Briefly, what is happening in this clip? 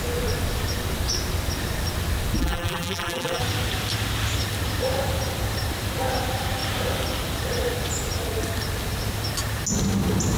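Outdoor evening ambience at a field edge.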